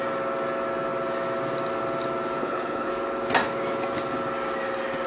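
Steady background hum with several fixed tones, broken by one short click about three and a half seconds in and a few fainter ticks just after.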